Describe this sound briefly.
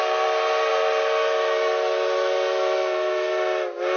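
Steam locomotive No. 484's whistle blowing.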